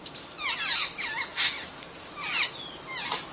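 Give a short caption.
Birds calling: a busy, continuous run of short, harsh calls, each falling in pitch, coming in clusters of several at a time.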